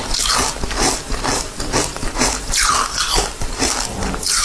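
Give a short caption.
Close-miked biting and chewing of hard frozen matcha ice: a dense, continuous run of sharp cracks and crunches as the slabs break between the teeth.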